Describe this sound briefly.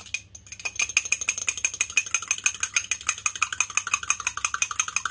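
Fork beating an egg in a small china cup: rapid, even clinks of metal on ceramic.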